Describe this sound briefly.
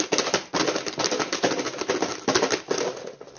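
Folded paper lots rustling and clicking as they are stirred and rummaged in a box for a draw.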